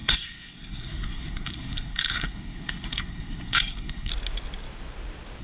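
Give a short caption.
Semi-automatic shots from an Aero M4 rifle fitted with a Gemtech Halo suppressor, firing M193 5.56 mm ball ammunition.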